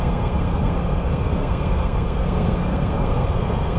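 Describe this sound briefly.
A 97cc motorcycle running at a steady cruising speed on the road, its engine note and a low rumble holding even throughout.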